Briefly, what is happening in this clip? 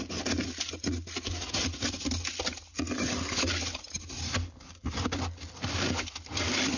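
Thick, powdery frost inside a deep freezer being scraped and broken loose with a small hand scraper: continuous irregular crunching and scraping strokes with short pauses, over a steady low hum.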